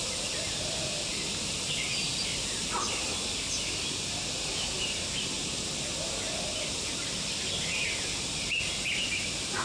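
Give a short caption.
Outdoor ambience: a steady high hiss with short bird chirps and calls scattered throughout, a couple of them a little louder.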